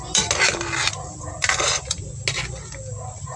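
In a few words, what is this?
spatula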